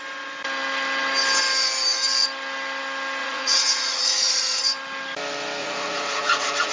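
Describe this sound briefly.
Table saw running.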